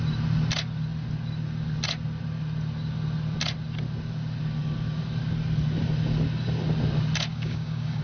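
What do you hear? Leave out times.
John Deere combine harvester and tractor engines running steadily in a low drone, with about six sharp clicks scattered through.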